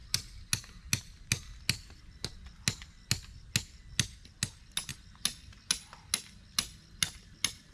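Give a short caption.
Hammer driving tent stakes into the ground.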